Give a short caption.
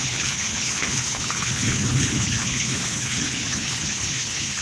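Heavy rain pouring down steadily in a storm.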